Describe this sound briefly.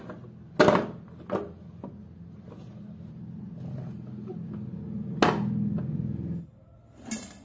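A plastic toy dump truck pushed along a hard floor, its wheels giving a low rolling rumble with a few sharp clicks.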